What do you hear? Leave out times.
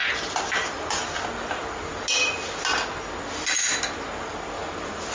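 A metal spoon clinking and scraping against the side of a metal cooking pot, a string of irregular knocks as lumps of mawa are tapped off the spoon into the milk.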